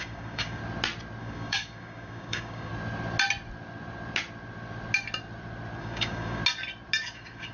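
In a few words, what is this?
baking sheet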